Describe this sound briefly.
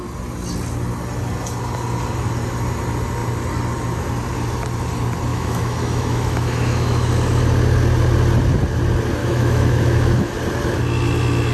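Goodman central A/C condenser starting up.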